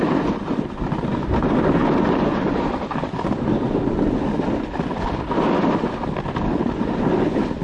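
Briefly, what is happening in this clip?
Wind rushing over the microphone of a head-mounted camera on a fast downhill run, with the hiss and scrape of the rider sliding over packed snow; the noise swells and eases with speed and turns.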